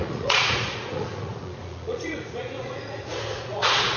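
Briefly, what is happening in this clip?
About six sharp impacts of baseballs in an indoor batting cage, bat on ball and balls striking netting, at uneven intervals, each with a short echo in the hall.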